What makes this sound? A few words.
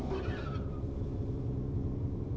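car engine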